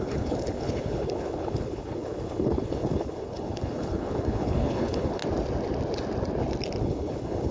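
Wind rumbling on the microphone, over a wood fire crackling with scattered small snaps and one sharp pop about five seconds in.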